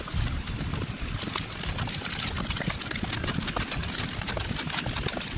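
Digging in hard red clay: irregular knocks and scrapes of a hand tool biting into the soil, over a low uneven rumble.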